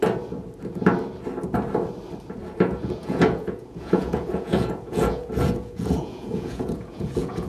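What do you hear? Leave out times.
Metal sleeve of a steel wire armoured cable gland being slid up the cable and screwed onto the gland body by hand: irregular small clicks and knocks with fingers rubbing on metal and the cable's PVC sheath.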